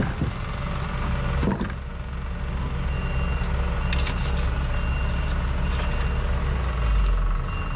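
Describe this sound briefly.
A vehicle engine running steadily with a deep hum.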